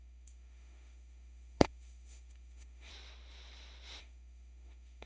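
A single sharp computer-mouse click about two seconds in, over a steady low electrical hum, with a soft hiss around three to four seconds in and a faint second click near the end.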